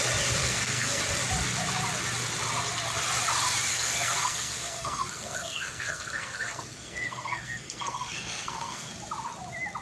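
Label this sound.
sizzling pan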